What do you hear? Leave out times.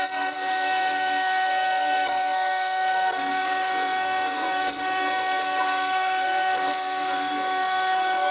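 A hollow-chisel mortiser runs with a steady motor whine while its square chisel and auger bore into pine, with a rasping cutting noise.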